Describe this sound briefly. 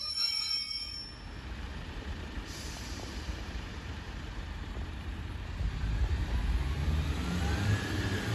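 Class 143 Pacer and Class 150 diesel multiple units rolling into the station under braking: a low rumble of wheels and engines.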